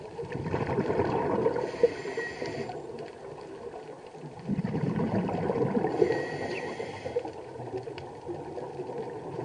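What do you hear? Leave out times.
A scuba diver breathing through a regulator underwater: a rush of exhaled bubbles.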